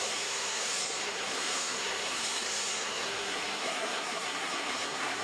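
Steady loud machinery noise with a faint steady whine running through it.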